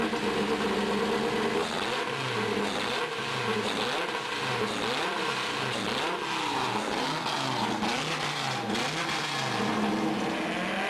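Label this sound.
race car engine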